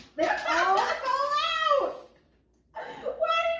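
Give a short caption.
High-pitched wordless squeals and cries from women's voices, in two long gliding stretches.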